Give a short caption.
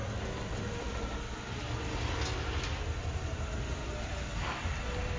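Engine 86 amusement ride car running along its track, a steady low rumble with rattling, heard from inside the enclosed car.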